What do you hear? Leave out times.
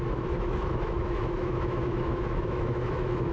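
Wind rushing over a bicycle-mounted GoPro at racing speed, mixed with tyre and drivetrain noise: a steady rush with a constant hum underneath.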